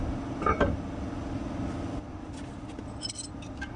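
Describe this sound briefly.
Metal clinks and knocks as a heavy manual-transmission flywheel is fitted by hand onto the crankshaft hub of a 5.9 Cummins diesel.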